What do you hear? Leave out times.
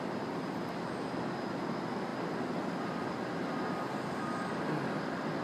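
Steady roar of Manhattan street traffic heard from high above the avenue: an even, blended din with no single vehicle standing out.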